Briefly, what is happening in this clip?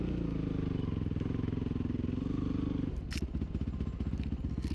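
2008 Honda CRF450R's single-cylinder four-stroke engine running under the rider, revving up and down in bursts over rocky ground.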